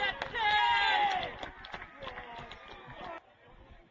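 Men shouting at an outdoor football match: two long, drawn-out calls falling in pitch in the first second and a half, with scattered knocks. Then fainter outdoor noise after a cut at about three and a half seconds.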